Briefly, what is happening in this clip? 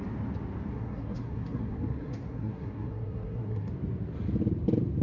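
Motor vehicle traffic.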